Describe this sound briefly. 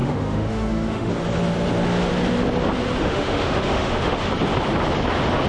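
Tow boat's outboard motor running as the boat gets under way.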